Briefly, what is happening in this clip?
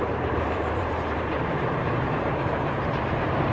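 Steam train running in the distance.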